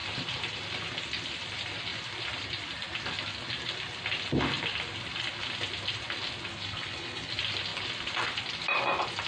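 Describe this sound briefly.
Flour-coated chicken pieces deep-frying in oil in a stainless steel wok: a steady sizzle full of fine crackles, with a few sharper pops, as the coating is left to fry until crisp.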